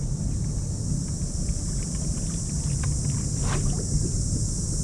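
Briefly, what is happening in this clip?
Steady high-pitched insect chorus over a low wind rumble on the microphone.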